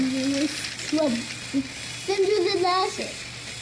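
A voice humming and singing in short wavering phrases, over the faint steady whir of a battery-powered toy train running on plastic track.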